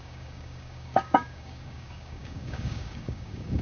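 Cast iron Dutch oven lid set onto its pot: two quick metallic clinks about a second in. Then lower, uneven scuffing of footsteps on dry dirt.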